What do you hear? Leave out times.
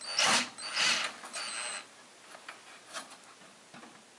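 Power drill used as a screwdriver, whirring in short bursts on the small screws of a computer case.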